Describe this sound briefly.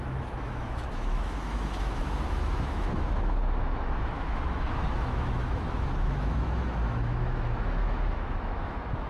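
City street traffic: cars running and passing close by, a steady wash of tyre and engine noise with a low engine rumble underneath, swelling a little at times.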